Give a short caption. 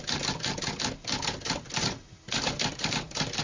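Typewriter keys being struck in a fast run.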